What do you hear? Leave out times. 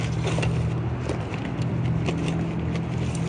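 A steady low hum runs throughout, with a few faint clicks and knocks of handling over it.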